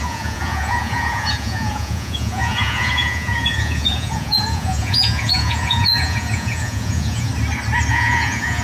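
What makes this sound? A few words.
rooster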